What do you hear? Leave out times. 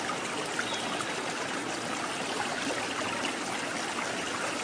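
Steady rush of a running stream, even and unbroken.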